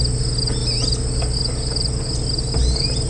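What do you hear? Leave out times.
Crickets chirping in a steady, evenly pulsing high trill, over a low steady hum.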